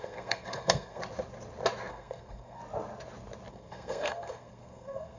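Cardboard box and its paper wrapping being handled and opened: scattered light clicks, taps and brief rustles as the flaps and wrapping paper are moved.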